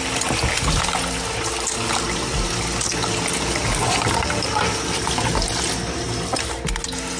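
Kitchen tap running into a stainless-steel sink while a sponge scrubs a frying pan, with scattered clinks and knocks of dishes being handled.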